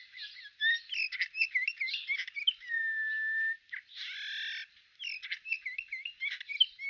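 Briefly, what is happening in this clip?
Small songbirds calling.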